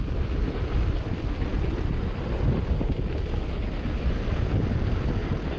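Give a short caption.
Wind rushing over the microphone of a camera mounted on a moving mountain bike, with the low rumble of the tyres on the path and frequent short rattling knocks as the bike rolls over bumps.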